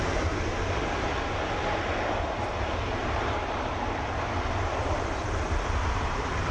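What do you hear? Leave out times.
Boeing 777 freighter's twin GE90 turbofan engines running at high thrust as the jet rolls away down the runway.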